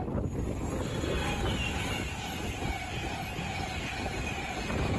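A high-speed electric passenger train passing close at speed, its wheels rumbling on the rails. A high whine slowly drops in pitch as it goes by.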